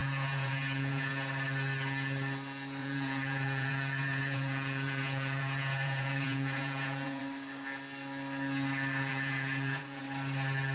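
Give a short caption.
Spindle motor of an Eleksmill desktop CNC running steadily, a hum with overtones, as a V-bit engraves lettering into a wood block.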